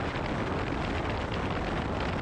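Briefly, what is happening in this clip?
A road trike's engine running hard at high speed, with heavy wind rushing over the microphone.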